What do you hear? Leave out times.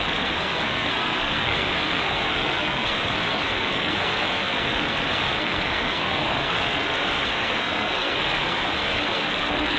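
Loud, steady rush of air over a camera mounted under an aircraft's wing in flight, with a faint, steady engine hum underneath.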